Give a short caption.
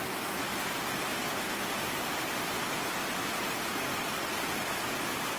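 Steady rush of flowing river water, an even hiss that does not change in level.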